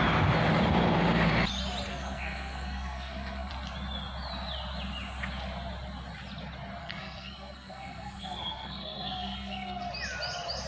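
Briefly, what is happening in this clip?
Several birds calling and singing, with repeated fast high trills and softer lower calls.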